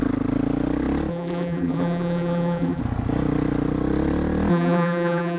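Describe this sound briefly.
Dirt bike engine running hard along a trail, its pitch rising and falling again and again as the throttle is opened and closed.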